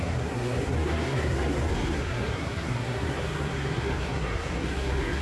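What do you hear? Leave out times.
Vehicle noise.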